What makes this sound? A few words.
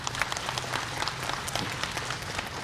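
applause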